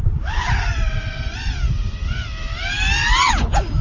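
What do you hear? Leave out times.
A 6S FPV quadcopter's motors and propellers whining, the pitch rising and falling with the throttle in separate passes.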